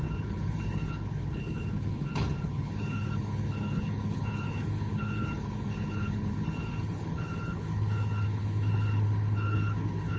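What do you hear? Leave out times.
Mack MRU garbage truck with a McNeilus rear-loader body, its diesel engine running steadily and picking up in revs now and then.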